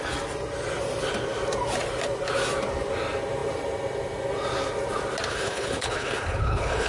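Sharp metal clicks and light scraping from battery cables and terminals being handled, over a steady hum; the cables and grounds are poor and dirty.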